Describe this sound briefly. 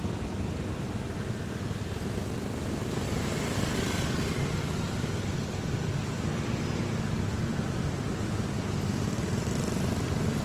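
Busy street traffic, mostly small motorcycles and scooters with a few cars, making a steady engine and tyre drone that swells several times as vehicles pass close.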